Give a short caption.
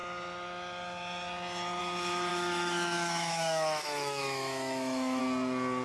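Hangar 9 P-47 model plane's Evo 35 engine and propeller droning as it flies overhead.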